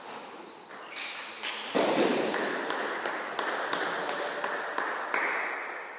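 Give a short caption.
Table tennis ball ticking off bats and table during a rally.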